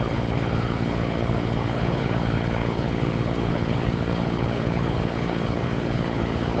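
Steady hiss with a low electrical hum underneath, and no distinct event: the background noise of a home camcorder recording.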